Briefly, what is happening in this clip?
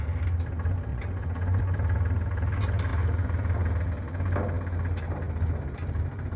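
Powertrac Euro 50 tractor's diesel engine running as it tows a paddy threshing machine, with scattered knocks and rattles.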